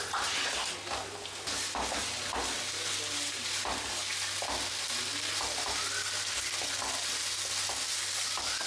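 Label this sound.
frying pan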